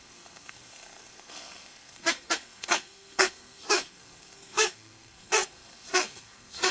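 Plush toy bee's squeaker squeaking about nine times in quick bursts as an Akita puppy bites and chews it, each squeak short and sliding down in pitch.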